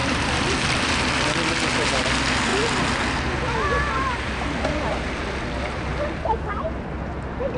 Skwer 1 Dywizji Pancernej WP, Warszawa, Pologne - Multimedialne Park Fontann (d)
Multimedialne Park Fontann (d), Warszawa
Warsaw, Poland